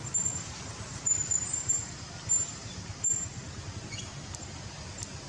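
Steady low outdoor rumble, with faint high chirps coming and going.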